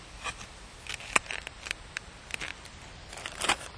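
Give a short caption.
Scattered small clicks and crinkles of a clear plastic clamshell lure package being opened and handled as a soft-plastic bait is taken out.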